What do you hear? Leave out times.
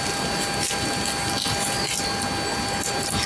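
Soft scrapes and light taps as chutney is spread over cut pieces of roll on a plate, a handful of short sounds spread through, over a steady background hiss.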